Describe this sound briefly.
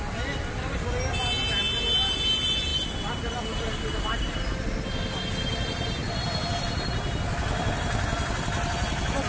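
Busy city street ambience: a steady low rumble of traffic with the background chatter of a crowd.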